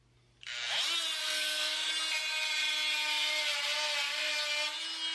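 Dremel Multi-Max MM45 oscillating multi-tool switched on at speed 10 about half a second in, its pitch rising as it spins up, then running at a steady high whine while its wood-and-metal blade cuts a 12d steel nail flush. Near the end the whine falls in pitch as the tool winds down.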